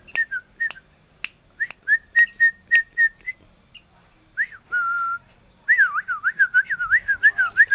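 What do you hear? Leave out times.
A caged songbird singing in phrases of quick, clear whistled notes that swoop up and down, with short pauses between phrases.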